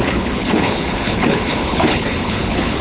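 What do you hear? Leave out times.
Steam train rolling along the track, its wheels clicking over rail joints at uneven intervals over a steady rumble.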